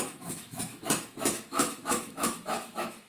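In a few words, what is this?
scissors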